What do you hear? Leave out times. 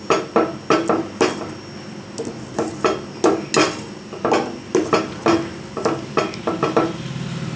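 Steel ladle stirring milk in a stainless steel pot, clinking and scraping against the pot's sides.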